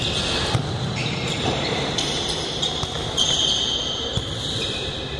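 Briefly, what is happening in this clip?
Futsal ball being kicked and bouncing on a hard indoor court, a few sharp thuds echoing in a large hall while players run about.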